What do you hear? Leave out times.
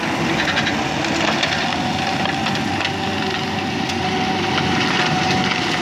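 Antonio Carraro tractor's diesel engine running under load while its PTO-driven Brăilași flail mulcher shreds tall grass and weeds.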